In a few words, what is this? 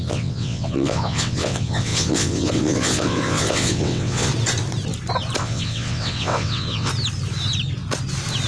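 knife chopping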